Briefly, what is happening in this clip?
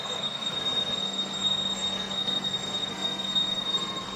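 Induction melting furnace and horizontal continuous casting machine running: a steady machine hum with a constant high-pitched whine over it.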